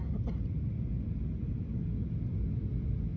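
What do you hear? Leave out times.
Steady cabin noise of a jet airliner descending to land, heard from a window seat: a constant low rumble of engines and airflow with a faint steady whine.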